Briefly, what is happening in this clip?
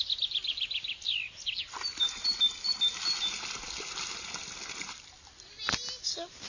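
A songbird sings a quick run of high notes that steps down in pitch.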